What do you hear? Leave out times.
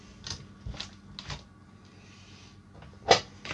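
Small hard clicks, taps and knocks as a small circuit board is handled and clamped into a plastic PCB holder.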